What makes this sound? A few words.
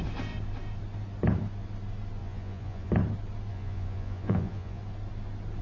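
soundtrack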